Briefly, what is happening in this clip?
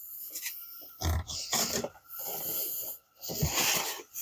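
Unboxing handling noise: packaged items being lifted, slid and rubbed against the foam insert and cardboard box, a string of irregular rustles and scrapes.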